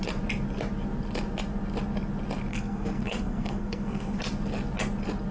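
Close-miked chewing of a crispy, breaded deep-fried Korean hot dog: irregular crunches and wet mouth clicks, a few louder than the rest, over a faint low hum.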